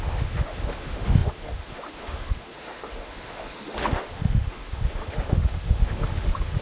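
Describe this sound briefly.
Wind rumbling on the microphone with water splashing and lapping around legs wading in the shallows.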